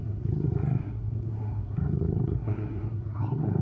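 Domestic cat purring faintly while being stroked, in three even swells, one per breath: the sound of a contented cat.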